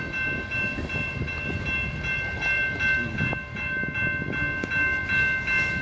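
An empty coal train's cars rolling past, a continuous rumble and clatter of wheels on rail. Over it, a grade-crossing warning bell rings steadily.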